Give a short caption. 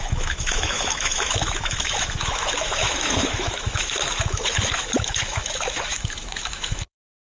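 Creek water splashing and sloshing as a hooked trout thrashes at the surface and is brought in, with many small knocks and splashes over the rush of the stream.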